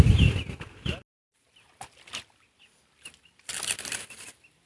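Wind buffeting the microphone as a loud low rumble that stops about half a second in, with faint bird chirps over it. Then it is almost quiet, with a short rustle about three and a half seconds in.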